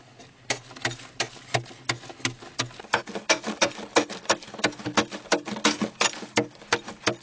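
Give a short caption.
Hand digging tool chipping into packed earth.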